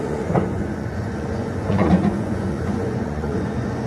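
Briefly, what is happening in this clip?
2013 Cat 320E L hydraulic excavator running and being worked, its six-cylinder C6.6 diesel steady while the boom, arm, bucket and thumb move and the upper swings. A whine comes and goes over the engine, and sharp clunks sound several times.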